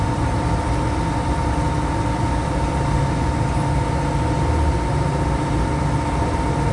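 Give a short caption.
A wrench on a socket extension clinking against a car's suspension bolts.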